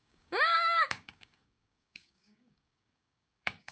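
A child's high-pitched voiced cry, held for about half a second and falling away at the end, followed by several light clicks and taps of plastic toy figures on the carpet, the last few just before the end as the figures tumble.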